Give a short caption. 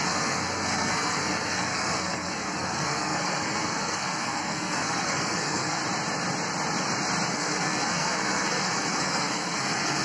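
Heavy rain pouring down in a steady rushing hiss, mixed with the tyre noise of traffic on the wet road.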